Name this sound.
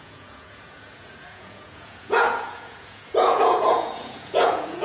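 dog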